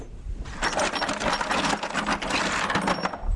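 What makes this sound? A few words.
rocks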